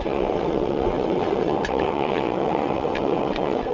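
Steady roar of a propane gas forge, with a few light hammer taps on a red-hot twisted iron bar on the anvil.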